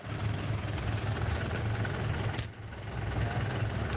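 Air compressor running with a steady low hum while a tyre is pumped up, with one short, loud hiss of air about two and a half seconds in.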